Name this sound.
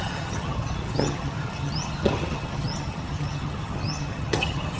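outdoor ambience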